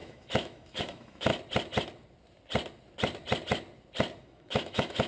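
Airsoft guns firing single shots, a string of sharp clicks at uneven spacing, sometimes two or three in quick succession.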